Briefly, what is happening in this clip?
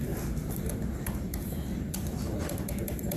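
Typing on a computer keyboard.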